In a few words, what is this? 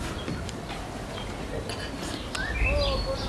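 bird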